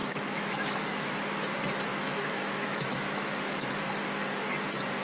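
Scattered light clicks of a computer keyboard and mouse, a few taps spread irregularly through, over a steady microphone hiss with a faint low hum.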